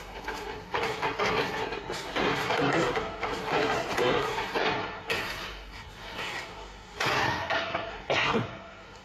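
Irregular metallic scrapes, clunks and rattles as the steel hood of a 1972 Dodge Charger is shifted and worked on at its hinges, with a series of short noisy scrapes that are loudest about halfway through and again near the end.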